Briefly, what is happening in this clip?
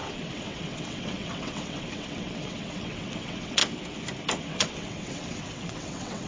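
Hailstorm heard from indoors through window glass: a steady hiss of falling hail, with scattered sharp clicks of hailstones striking the pane.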